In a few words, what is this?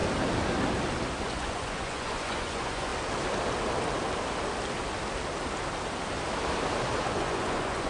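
river rapids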